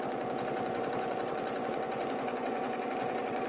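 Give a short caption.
Domestic sewing machine running steadily while free-motion quilting.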